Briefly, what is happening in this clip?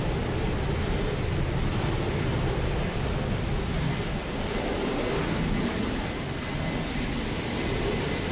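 Carrier jet engines running at high power on the flight deck, a loud steady rumble and hiss.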